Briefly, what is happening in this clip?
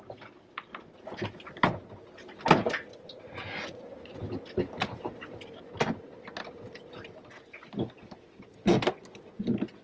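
Irregular clicks, knocks and small rattles as hands handle a spin-on diesel fuel filter canister and its hose, screwing the filter onto its metal housing.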